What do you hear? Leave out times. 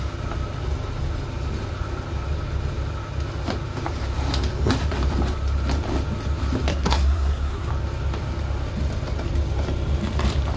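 Plastic litter scoop digging and scraping through clumping cat litter granules, giving scattered gritty scrapes and clicks, over a steady low hum.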